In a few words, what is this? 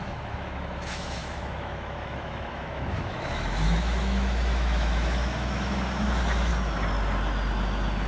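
wheel loader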